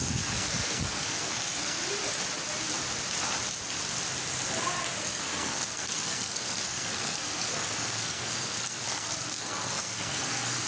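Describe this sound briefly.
Steady rain falling on trees and wet paving, an even hiss throughout.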